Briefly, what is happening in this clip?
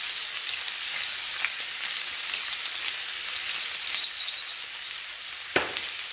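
Tomatoes, onion and bell peppers sizzling steadily in oil in a frying pan.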